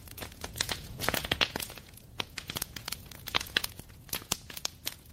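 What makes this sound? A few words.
wind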